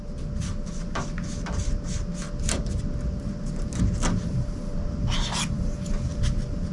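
Wooden stick scraping and dabbing as epoxy thickened with colloidal silica is pressed into holes in a fiberglass hatch edge. The sound is short, faint, scratchy strokes at an uneven pace.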